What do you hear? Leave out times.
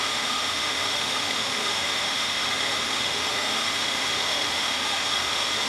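1953 Farmall Cub's four-cylinder flathead engine idling steadily, warming up shortly after a winter cold start without the choke; it sounds pretty good.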